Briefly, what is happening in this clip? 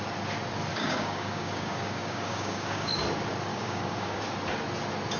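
Steady mechanical hum of kitchen ventilation.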